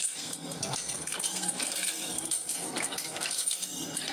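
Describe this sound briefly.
Steel link chain being wrapped around a forklift's fork carriage and hooked onto a steel work basket to secure it against sliding off the forks: loose rattling of the links and many sharp metal-on-metal clinks.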